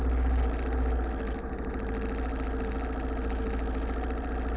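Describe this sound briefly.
Italika TC250 motorcycle's single-cylinder engine idling steadily while stopped, with strong deep low-end.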